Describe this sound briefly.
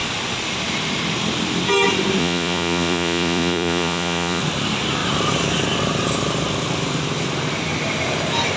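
Mountain-road traffic.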